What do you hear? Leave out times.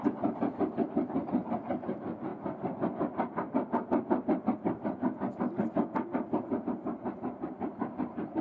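Steam locomotive hauling the Jacobite train, chuffing in a rapid, even rhythm as it works up the line.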